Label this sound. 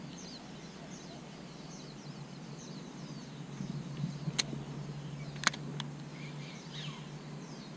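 birds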